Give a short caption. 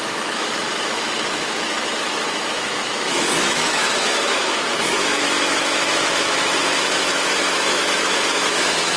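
Volkswagen 2.0 TDI common-rail diesel engine running at idle during the EGR basic-setting test.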